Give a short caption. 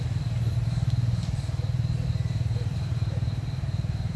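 Steady low engine rumble, like a motor vehicle running nearby.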